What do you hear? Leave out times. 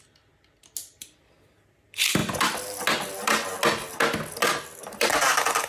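Spinning Beyblade tops clattering around a plastic Beyblade stadium, rattling and knocking against each other and the stadium walls.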